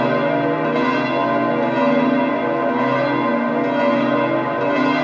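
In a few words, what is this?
church bell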